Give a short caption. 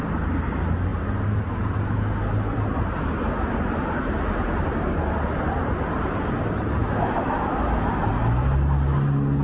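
Street traffic: cars passing with a steady rush of tyre and engine noise.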